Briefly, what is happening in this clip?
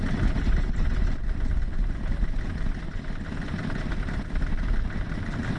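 Two-wheel walking tractor's single-cylinder diesel engine idling steadily, a rapid low chugging.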